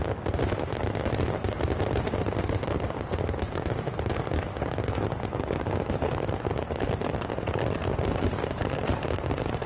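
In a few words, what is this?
fireworks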